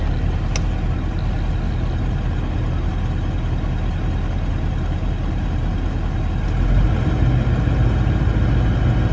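Car engine idling while stationary, heard from inside the cabin: a steady low hum with a single sharp click about half a second in. The engine note steps up slightly and grows a little louder about seven seconds in.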